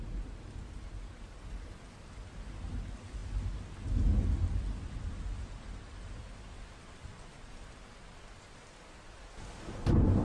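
Steady rain with rolls of thunder: deep rumbles at the start and again about halfway. Near the end, a car boot lid slams shut with a loud thump.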